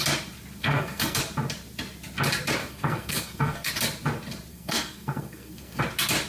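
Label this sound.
cabinet door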